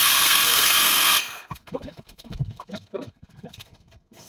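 Circular saw cutting through a long kitchen backboard panel, running loud for about a second and a half and then cutting off. Light knocks and clatter follow as the cut board is handled.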